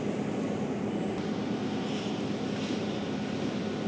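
Steady background noise with no distinct clicks or knocks.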